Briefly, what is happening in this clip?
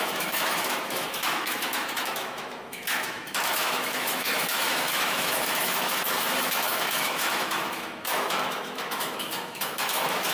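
Motor-driven kinetic sound sculpture: spoons on wires clattering and rattling against a steel oil drum in a dense, continuous metallic racket.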